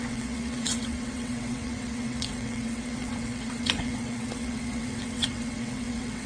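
Close-up eating sounds from fish moqueca with farinha eaten by hand: a handful of short wet mouth clicks and lip smacks as fingers go to the mouth and the food is chewed, over a steady low hum.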